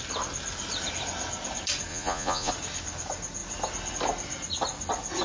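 Hen clucking in short low calls while her chicks peep in short high chirps, faint throughout. A faint, rapid, even high ticking runs underneath, and there is one sharp click about one and a half seconds in.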